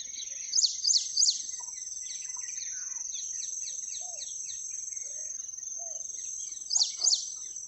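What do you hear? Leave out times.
Steady high-pitched insect drone.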